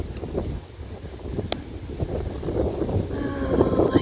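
Wind buffeting the microphone: an uneven low rumble that swells and eases in gusts.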